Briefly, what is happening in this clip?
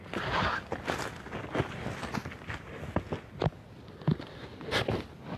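Footsteps crunching irregularly through dry leaf litter and sticks, with a few sharp snaps among them.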